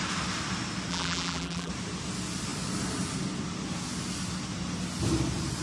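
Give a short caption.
Steady machinery noise: a low hum under a constant hiss, swelling into louder rushes of hiss a few times.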